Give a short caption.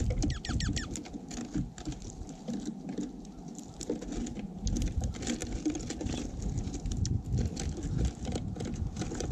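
Small seed-eating birds (house finches, house sparrows, dark-eyed juncos) pecking and rummaging through mixed sunflower seed and cracked corn on a wooden platform feeder close to the microphone. The result is an irregular patter of seed clicks and rattles, with low thuds as birds hop and land on the tray.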